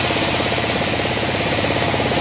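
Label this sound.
band saw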